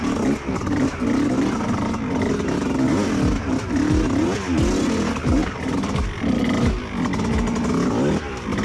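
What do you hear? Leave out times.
Freshly rebuilt two-stroke Kawasaki Ninja engine on an off-road trail bike, revving up and down over and over under riding load. Short knocks and clatter run through it as the bike rides over rough ground.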